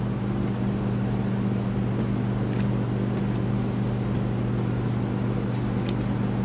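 Steady low hum of electric shop fans. A few sharp plastic clicks and knocks near the end as a trimmer's recoil starter housing is pressed and fitted onto the engine by hand.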